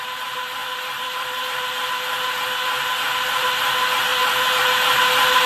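A steady rushing hiss with a held tone underneath, swelling louder throughout: the noise tail closing a thrash metal track.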